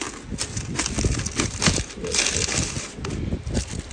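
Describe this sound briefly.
Crinkling and crackling handling noise.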